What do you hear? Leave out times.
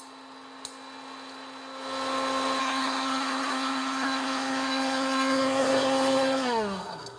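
Hot-air popcorn maker's fan motor running with a steady hum.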